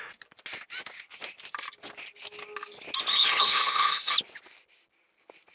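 Power drill run briefly, for about a second with its pitch wavering, boring into the board that backs a wardrobe-door mirror. Before it come a few soft knocks and scuffs of handling.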